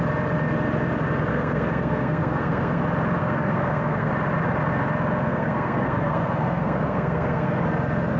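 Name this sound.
crop sprayer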